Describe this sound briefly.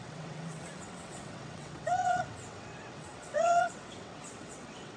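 Macaque giving three short, clear coo calls, each an arched tone.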